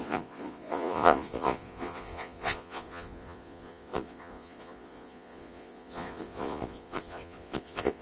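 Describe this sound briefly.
Irregular splashes and knocks in water, coming in clusters.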